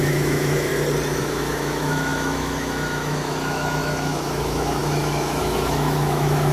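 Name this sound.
straw blower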